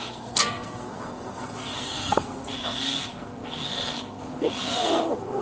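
A Staffordshire bull terrier breathing hard in puffs of hiss that come about once a second, with a few light clicks. A short wavering cry comes near the end.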